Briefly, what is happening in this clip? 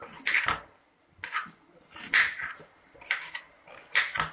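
Kitchen knife slicing a green bell pepper on a plastic chopping board: a dozen or so separate knife strokes at an uneven pace, each cut ending in a sharp tap on the board.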